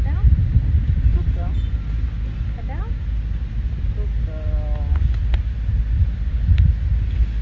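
Wind rumbling on the microphone outdoors, with a few short rising chirps over it and a brief held tone about four seconds in, followed by a couple of sharp clicks.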